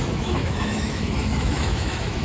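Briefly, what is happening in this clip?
Freight train's covered hopper cars rolling past: a steady low rumble of steel wheels on the rails.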